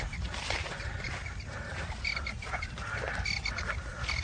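Footsteps and rustling of people walking a narrow path through dense scrub, with an animal's short high call repeating about once a second.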